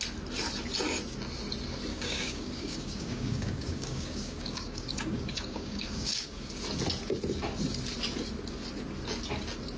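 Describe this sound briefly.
Chewing a mouthful of fatty cured pork wrapped in lettuce: wet, smacking mouth sounds with many short sharp clicks.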